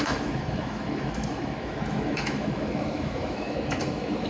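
About four isolated clicks, like keys or buttons on a computer, a second or so apart, over a steady low electrical hum.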